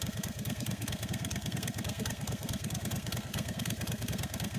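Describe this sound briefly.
2008 Big Dog Pitbull chopper's 117 cubic inch S&S V-twin engine idling steadily.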